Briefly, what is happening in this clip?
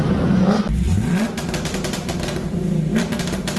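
The 2002 Corvette Z06's cammed LS6 V8 running loud through its exhaust with a rapid crackle of pops.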